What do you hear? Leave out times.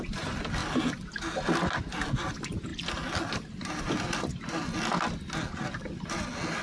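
Irregular clicks and knocks of a longline and its gear being hauled by hand over the side of a small wooden boat.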